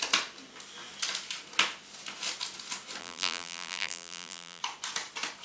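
A run of irregular short clicks and light taps, several of them sharper, like small hard objects being handled.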